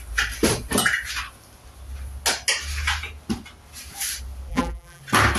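Metal tubes and plastic connectors of a two-tier expandable clothes hanger knocking, clicking and scraping against each other as they are fitted together, a string of light knocks with a louder knock about five seconds in.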